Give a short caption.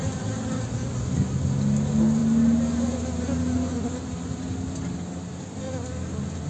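Bees buzzing in flight.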